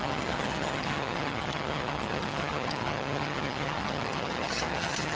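Steady city traffic noise, an even low rumble, with a few light clicks near the end.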